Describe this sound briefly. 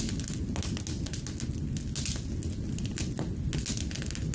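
Wood campfire of burning pallet boards crackling, with irregular sharp pops over a steady low rush from the flames.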